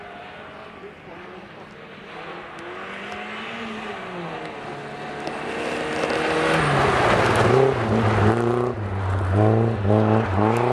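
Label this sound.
rally car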